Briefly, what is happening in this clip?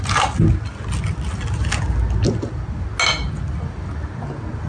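Boiled chickpeas tipped by hand from a plate with plastic cling film over it into a ceramic bowl: the plastic crinkles and the chickpeas patter softly as they drop.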